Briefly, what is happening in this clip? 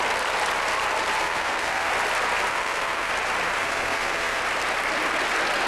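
Large theatre audience applauding, starting suddenly and keeping up a steady clapping.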